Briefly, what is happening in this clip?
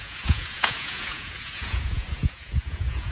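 Outdoor ambience among trees.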